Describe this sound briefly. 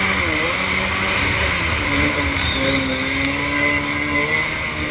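Kawasaki X2 stand-up jet ski's two-stroke engine running under way, its revs rising and falling with the throttle.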